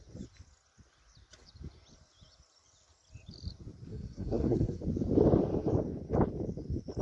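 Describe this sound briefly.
Wind buffeting the microphone in irregular gusts, loudest in the low end, with short lulls between gusts.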